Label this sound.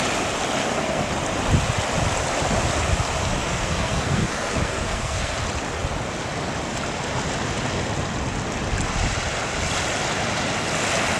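ocean waves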